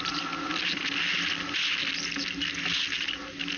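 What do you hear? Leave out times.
Water rushing and splashing along the hull of a heeling sailboat under sail, a steady hiss of bow wave and spray, with a steady low hum underneath.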